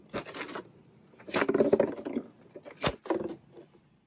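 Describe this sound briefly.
Club hammer blows on a plastic milk jug full of liquid on concrete pavers.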